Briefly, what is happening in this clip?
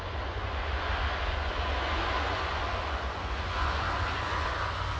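Airbus A350's Rolls-Royce Trent XWB jet engines running at high thrust as the airliner rolls past along the runway. A loud, continuous jet roar over a deep rumble.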